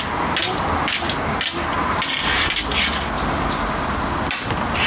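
Snack-stall counter work: a run of short knocks, clicks and scraping rustles as items are handled, over a steady background hum.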